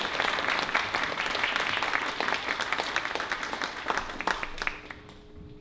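Audience applauding, the clapping dying away about five seconds in. A faint steady tone is left near the end.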